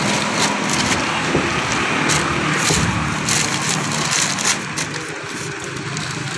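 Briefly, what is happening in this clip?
Paper cement sacks thumping at irregular intervals as they are lifted and dropped onto a stack, with papery rustling and scraping between, over a steady low engine hum.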